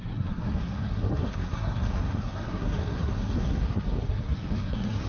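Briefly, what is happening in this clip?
Hero Xpulse 200 motorcycle's single-cylinder engine running at a steady cruise on a gravel track, with wind on the microphone.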